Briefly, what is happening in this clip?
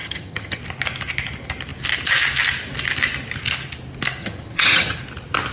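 Hands handling a plastic toy keyboard: short bursts of rustling and scraping.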